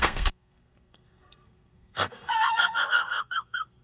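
A man's strained, high-pitched gasping whimper broken into short rapid pulses, about two and a half seconds in, after a moment of dead silence and a single sharp click.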